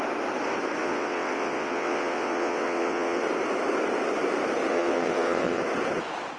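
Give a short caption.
Ocean surf breaking and washing, a steady rushing noise, with wind buffeting the microphone.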